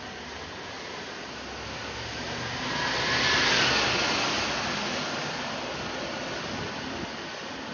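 A large vehicle passes along the street, its sound building up to loudest about three and a half seconds in and then fading as it drives away ahead.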